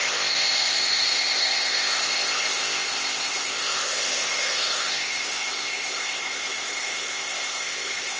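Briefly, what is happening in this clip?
Handheld hair dryer blowing on the canvas to dry acrylic paint.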